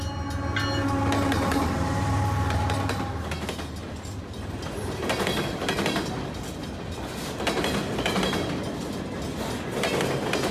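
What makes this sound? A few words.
freight train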